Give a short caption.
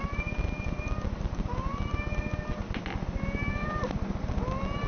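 Recorded cat meows played back through computer speakers.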